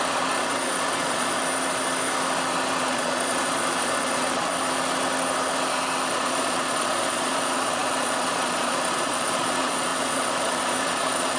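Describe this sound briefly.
Cabin noise of a Cessna 208B Caravan in flight: the single PT6A turboprop engine and propeller drone at a constant setting, a steady hum under a loud, even rushing hiss.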